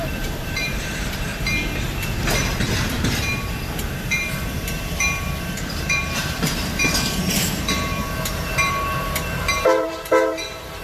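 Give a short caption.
Double-stack intermodal freight train rumbling past on the rails.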